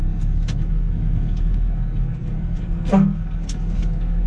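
MAN truck's diesel engine running, heard inside the cab as the truck pulls away and turns, with scattered light clicks and rattles and one brief louder noise about three seconds in.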